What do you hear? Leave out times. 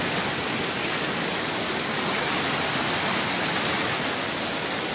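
Shallow mountain creek rushing over rocks and spilling down a small cascade, a steady, even rush of water.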